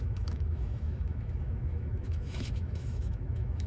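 Trading cards being handled: a card is laid down on bubble wrap and cards are slid through a stack, giving a few faint rustles and clicks. A steady low rumble runs underneath.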